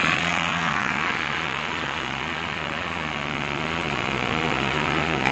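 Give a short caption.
Crawler excavator's diesel engine running steadily under load while it digs and swings sand.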